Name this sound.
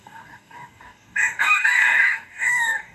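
rooster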